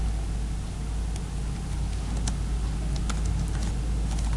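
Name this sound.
computer keyboard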